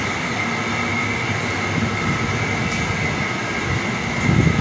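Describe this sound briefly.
Palm kernel oil expeller plant with electric motors running: a steady mechanical drone with a constant high whine.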